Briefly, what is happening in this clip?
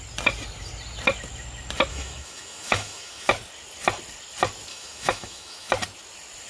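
A large kitchen knife chopping onion and lemongrass on a thick round wooden chopping block.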